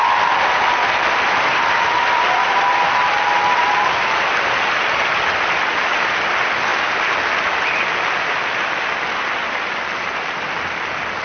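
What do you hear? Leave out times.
Large arena crowd applauding steadily for a figure skater taking his bows.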